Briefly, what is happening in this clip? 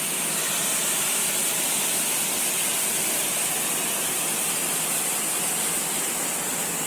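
Waterfall pouring over rock into a pool.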